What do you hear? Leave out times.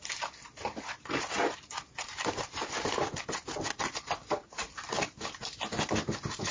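Hand-work noises from model-scenery crafting: irregular scraping, crinkling and light tapping of small materials and tools, with no motor running.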